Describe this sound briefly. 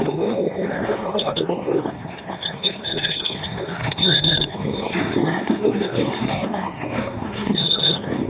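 Machine-shop din from heavy lathes and other machinery running: a continuous high-pitched whine over an uneven rumble and clatter.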